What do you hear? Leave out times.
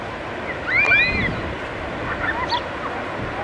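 Birds calling repeatedly: scattered short rising-and-falling calls.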